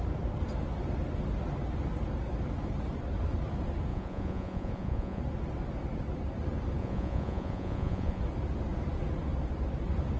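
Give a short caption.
Mercedes-Benz Travego coach cruising at motorway speed, heard inside the cabin at the front: a steady low drone of engine and road noise that never changes.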